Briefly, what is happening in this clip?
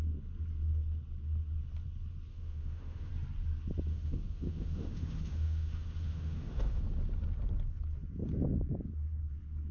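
Steady low rumble of a six-seat Doppelmayr chairlift ride.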